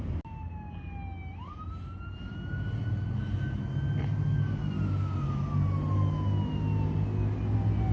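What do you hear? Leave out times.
Fire truck siren on a slow wail.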